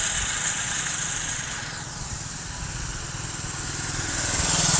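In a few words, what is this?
engine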